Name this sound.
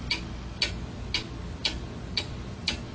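ticking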